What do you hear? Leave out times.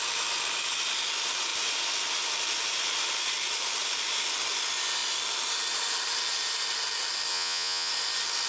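Electric drill running steadily with a brush attachment scrubbing rust off a motorcycle's steel exhaust pipe: a steady motor whine under a harsh rubbing scrape.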